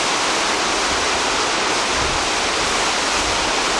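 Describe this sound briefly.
Mountain stream rushing and cascading over rocks: a steady, even rush of water.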